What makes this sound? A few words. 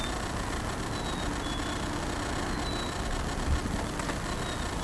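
bird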